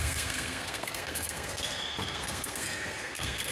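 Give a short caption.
Fencers' footwork on the piste: irregular stamps and knocks of feet on the floor, echoing in a large hall.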